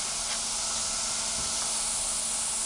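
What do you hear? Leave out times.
Steady hiss of escaping cold gas around a frost-covered glass cylinder in which argon is being frozen into a solid, with a few faint ticks scattered through it.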